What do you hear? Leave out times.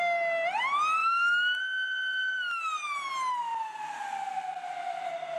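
Emergency vehicle sirens wailing, each cycle a quick rise in pitch, a short hold.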